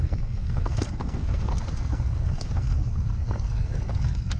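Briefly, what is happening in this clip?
Wind buffeting the microphone over the tyre rumble of a Polygon Siskiu mountain bike descending a dirt trail, with irregular rattles and knocks from the bike as it runs over bumps.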